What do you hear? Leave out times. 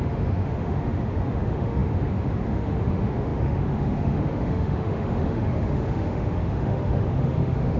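Steady low outdoor rumble with no distinct knocks or clinks standing out.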